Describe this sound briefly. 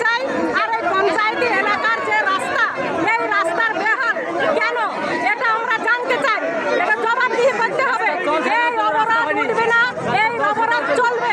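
Speech only: a woman talking loudly and emphatically in Bengali, with other voices chattering around her.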